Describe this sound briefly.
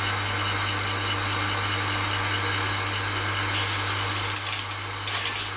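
Homemade slow-speed grinder's electric motor running with a steady hum while a chipped tungsten lathe tool bit is pressed to the wheel, giving several bursts of grinding rasp as it is touched up.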